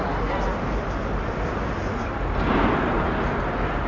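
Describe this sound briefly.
Busy city street ambience: a steady din of traffic rumble and passers-by's voices.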